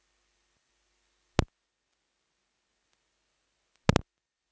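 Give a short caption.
Near-total silence broken by brief, sharp clicks.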